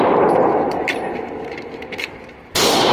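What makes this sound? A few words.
gunshot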